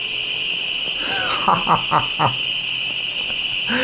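A man laughing briefly, four short 'ha' pulses in quick succession about halfway through, over a steady high-pitched hiss.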